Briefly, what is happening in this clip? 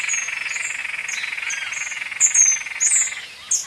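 Several small birds chirping and calling.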